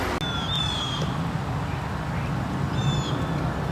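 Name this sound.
common grackle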